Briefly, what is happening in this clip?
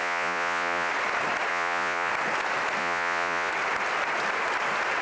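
A large group of legislators applauding: dense, steady clapping that holds an even level without a break.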